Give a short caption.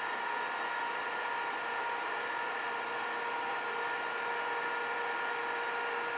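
Biodiesel processing machinery running steadily: an even whirring hiss with a steady whine over it.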